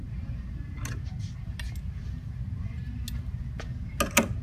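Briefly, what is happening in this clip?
Irregular small metallic clicks and taps of a hex driver and fingers working the bolts and nuts on motorcycle windshield brackets, over a low steady hum.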